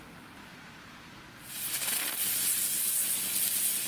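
Small Category 1 'Geisterstunde' ground firework hissing as it sprays green sparks. After a quieter lull, the hiss starts up strongly about one and a half seconds in.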